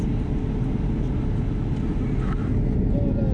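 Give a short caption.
Airliner cabin noise in flight: the steady low rumble of the engines and rushing air, heard from inside the cabin at a passenger seat.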